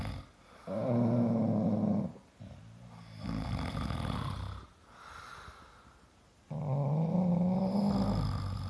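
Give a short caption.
Snoring from a sleeping man and his bulldog.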